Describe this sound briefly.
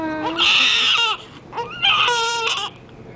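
Newborn baby crying in three loud wails.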